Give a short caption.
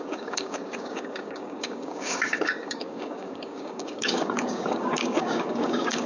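Close-up chewing of a mouthful of rice eaten by hand, with many short wet mouth clicks and smacks. Fingers now and then scrape and gather rice on a metal plate.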